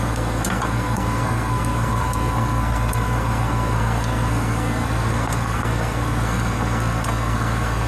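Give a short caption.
A 3-ton residential AC condenser running with a steady low hum from its compressor and fan.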